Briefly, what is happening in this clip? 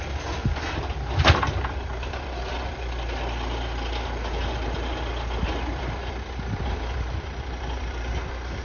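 Compact wheel loader's diesel engine running steadily.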